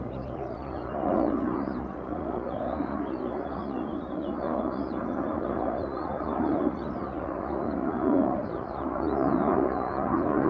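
Fighter jet engine rumbling in the distance, swelling and easing unevenly every second or two, with high chirps running over it.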